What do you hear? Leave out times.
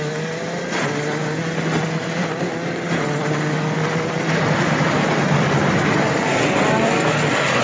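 125cc two-stroke shifter kart engines racing flat out. The pitch climbs again and again and drops back briefly at each gear change.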